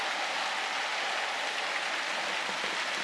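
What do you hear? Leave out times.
Steady rain falling.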